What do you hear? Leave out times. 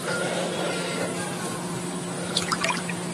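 Near-quiet.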